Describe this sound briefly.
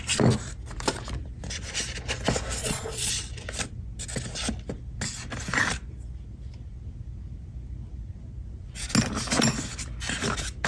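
Handling noise from the packed box: scattered knocks and clicks with stretches of scraping and rubbing as the polystyrene foam packing and the parts in it are touched and moved.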